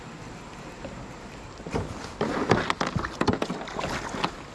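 A hooked smallmouth bass splashing at the surface beside a kayak while being brought in: a quick run of irregular splashes and knocks starting about two seconds in.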